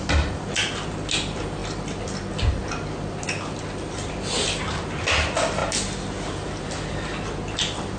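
Close-up eating sounds: scattered wet mouth clicks, smacks and chewing, some eight or so short sounds with a small cluster just before the middle.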